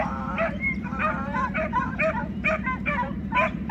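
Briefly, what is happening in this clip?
A pack of hounds baying in full cry while running a coyote: a rapid string of short, overlapping barks from several dogs. A steady low hum runs underneath.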